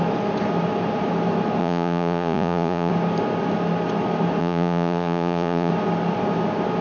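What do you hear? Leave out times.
Steady hum of running bench equipment, a fan-like drone with several fixed tones.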